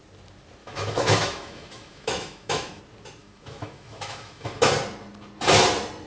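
Kitchen handling noises: a string of short knocks and scrapes, about half a dozen, the two near the end a little longer and the loudest.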